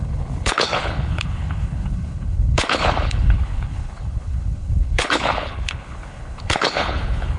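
Glock 44 .22 LR pistol fired five times in slow aimed fire, the shots about one and a half to two and a half seconds apart, each with a short echo trailing off.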